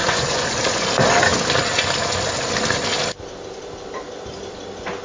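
Potato curry simmering and sizzling in a frying pan, with one sharp knock about a second in. The sizzle cuts off abruptly a little past three seconds, leaving a quieter stretch with a few faint taps as the potatoes are spooned out of the pan.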